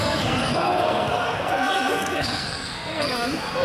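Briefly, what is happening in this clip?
Indistinct voices talking and basketballs bouncing on a wooden court, echoing in a large sports hall.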